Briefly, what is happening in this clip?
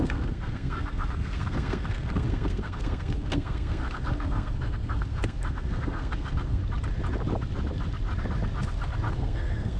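Mountain bike riding over a dirt trail: wind buffeting the microphone as a steady low rumble, with constant small clicks and knocks from the bike rattling over the ground.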